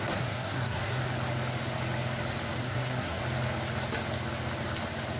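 Jackfruit kofta curry cooking in a pan on a gas burner: a steady low sizzling hiss with a constant hum underneath. There are a couple of faint clicks as the koftas are set into the gravy.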